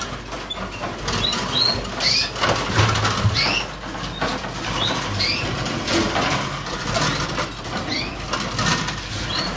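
Caged finches calling with short rising chirps, about one a second, mixed with wing flutters and small knocks as the birds move about the cage.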